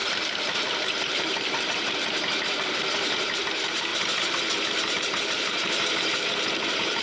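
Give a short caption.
Old John Deere two-cylinder tractor engine running with a steady, even firing beat while it pulls a grain binder, the binder's reel and cutter clattering along with it.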